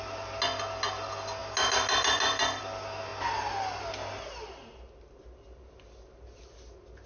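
Stand mixer motor running with a steady hum, and a quick run of about seven sharp taps about two seconds in. The motor is then switched off and spins down, its whine falling in pitch as it fades.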